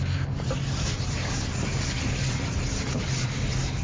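Carbon fishing pole being slid out over its rest and through the hands, a steady rubbing hiss.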